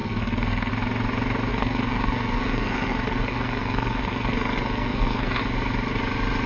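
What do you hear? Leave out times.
ATV engine running as it rides along a gravel road, with the rush of motion and loose gravel under the tyres.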